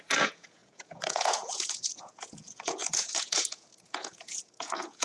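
Plastic shrink wrap from a trading-card hobby box crinkling and being crushed in the hand in a run of irregular crackles, as the box is unwrapped.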